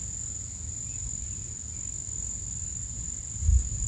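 Insects on a summer evening keep up a steady, high-pitched chorus, with a low rumble beneath it and a brief low thump near the end.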